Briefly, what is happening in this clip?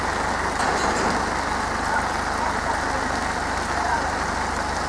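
Tractor diesel engine idling steadily, under a hiss of falling rain.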